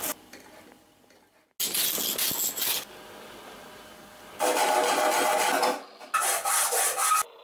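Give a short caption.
Rubbing and rasping on the carved wooden wand in four short bursts of quick strokes, with pauses between them.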